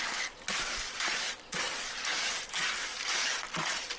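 Garden hoe scraping and chopping back and forth through freshly wetted Quikrete 5000 concrete mix in a wheelbarrow, in a string of irregular strokes about two a second. The mix has been brought to a workable, fairly stiff consistency.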